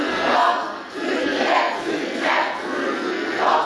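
Large crowd of students chanting in unison, rising to a loud shout about once a second, four times.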